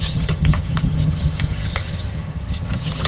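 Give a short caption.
A sheet of origami paper being folded and creased by hand: small crinkles and taps of the paper.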